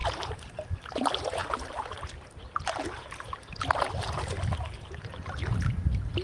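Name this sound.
kayak paddle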